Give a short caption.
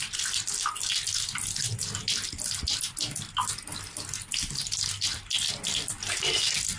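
A thin trickle of water from a bath tap spattering into the tub, with quick, irregular splashes and ticks as a cat's tongue laps at the stream.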